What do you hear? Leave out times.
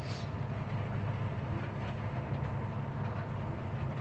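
Heavy truck's diesel engine running steadily at low revs, heard from inside the cab while it crawls in slow traffic on a wet road.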